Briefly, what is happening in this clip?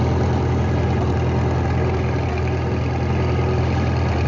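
Vintage International Harvester four-cylinder tractor engine running steadily as the tractor drives along, heard from the driver's seat.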